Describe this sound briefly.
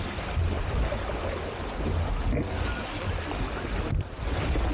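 Wind buffeting the camera microphone over water rushing and splashing along the hulls of a Hobie Tiger F18 catamaran under sail.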